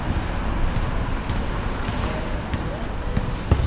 (description in English below)
Dit speelobject heeft een hoop tumult in de wijk veroorzaakt. Het geluid ontstaat doordat een balletje tegen platen aanslaat in een ronddraaiende schijf. Een aantal buurtbewoners vond het geluid te hard en heeft erop gestaan dat het geluid gedempt zou worden. Dit is gebeurd in de vorm van een balletje dat minder geluid maakt.
This play object has caused a lot of uproar in the district. The sound comes from a ball that strikes against plates in a rotating disk. Some residents found the sound too loud and insisted that the sound would be muffled. This is done in the form of a ball that makes less noise.